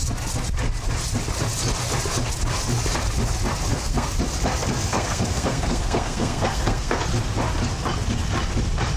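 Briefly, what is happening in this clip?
Steam locomotive working a passenger train past at close range: rhythmic exhaust beats over a heavy rumble.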